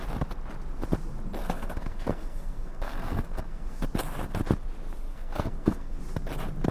sonopoetic path, Maribor, Slovenia - walking poem
deep snow, walk, steps, small stream, distant voices, crows